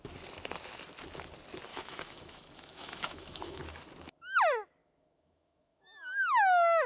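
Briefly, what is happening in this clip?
Elk cow calls blown by a hunter: four mews that fall in pitch.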